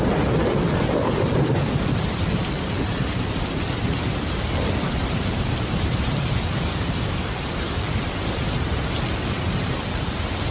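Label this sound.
thunderstorm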